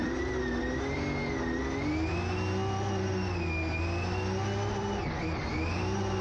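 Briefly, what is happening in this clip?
Drift car's engine revving hard, its pitch rising and falling constantly as it is held sideways through a tandem run, with tyres squealing, heard from inside the cockpit.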